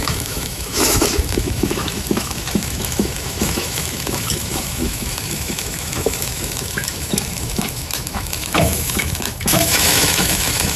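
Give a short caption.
Food sizzling and crackling over charcoal on a small charcoal stove, with a spell of louder sizzling.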